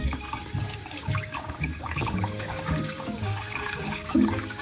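Kitchen tap running steadily into a bowl of water in a stainless steel sink, splashing as a gutted fish is rinsed under the stream.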